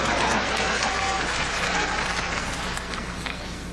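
Congregation applauding, slowly fading away, over a low steady hum.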